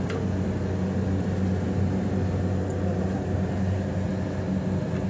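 Steady machinery hum with a low drone from a Carrier 30GT chiller unit that has been switched on, its second 06E compressor not yet started.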